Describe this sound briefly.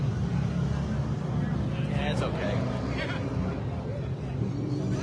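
Limited late model race-car engines droning steadily at low speed under caution.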